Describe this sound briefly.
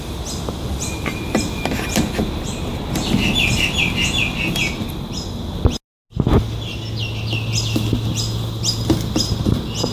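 Scattered clicks and knocks of hands working braided vacuum hoses off metal hose fittings and clamps, with a few louder knocks.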